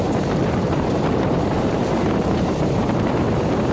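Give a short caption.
Electric multiple unit (EMU) suburban train running at speed, heard from on board: a loud, steady rumble of wheels and track with wind noise on the microphone.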